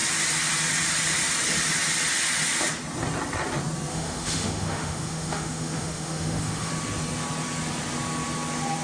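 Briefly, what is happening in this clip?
Hydraulic wet-mix concrete kerbstone press running: a steady hiss over a low machine hum.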